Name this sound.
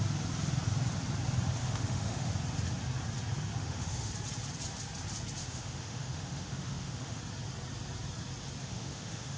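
rumble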